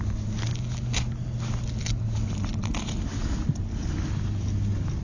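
Bass boat's outboard motor running steadily with a low hum, with a few sharp clicks and knocks from handling on the deck.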